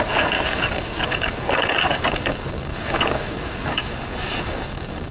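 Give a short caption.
Close handling noise from the crashed foam RC jet as hands work its battery wires: scattered rustles and clicks.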